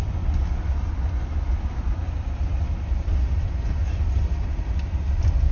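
Steady low engine and road rumble heard from inside a van's cab as it drives along an unpaved track.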